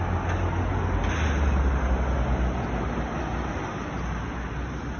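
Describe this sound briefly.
Road traffic: a steady hum of passing vehicles.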